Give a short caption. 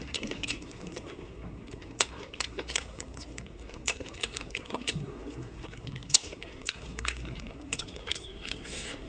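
A person chewing and biting food close to the microphone, with a steady run of short, sharp crunches and clicks.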